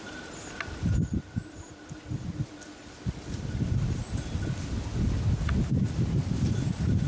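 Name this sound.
dog bell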